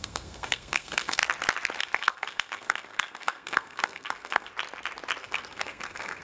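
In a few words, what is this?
audience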